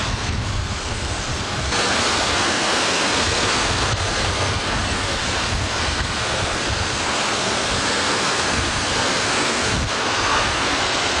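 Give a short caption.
Strong wind buffeting the microphone, with a low fluttering rumble, over the rush and splash of floodwater surging against the ships' hulls.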